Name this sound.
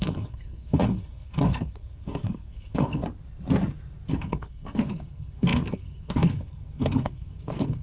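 footsteps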